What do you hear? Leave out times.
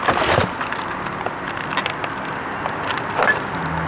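Plastic wrapping crinkling and rustling as hands handle the packed parts of a steel hitch bike rack.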